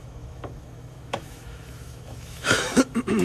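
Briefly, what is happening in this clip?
A car's rear engine lid being handled and opened: a few light clicks.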